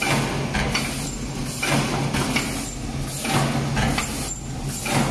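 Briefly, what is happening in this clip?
Fully automatic lunch box forming machine running: a steady hum under a regular cycle of short air hisses and clacks.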